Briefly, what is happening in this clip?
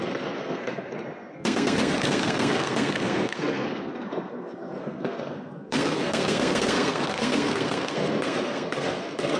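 Aerial fireworks bursting in quick succession with dense crackling.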